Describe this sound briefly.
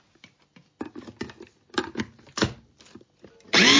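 A few clicks and knocks as the plastic bowl is handled.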